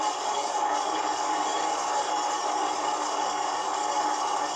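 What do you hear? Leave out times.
Sound unit of a 1/16 scale RC tank playing a steady idling tank-engine sound with a rattle, through the model's small built-in speaker, so it has hardly any bass.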